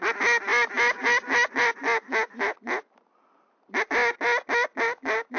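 A duck call blown hard in two runs of rapid, evenly spaced quacks, about four a second. The first run has about a dozen notes; the second, after a short pause, about nine. The calls are made to draw passing ducks in to the decoys.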